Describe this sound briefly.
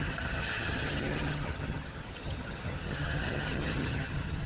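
Small surf waves washing up the beach, with wind buffeting the microphone in a steady low rumble.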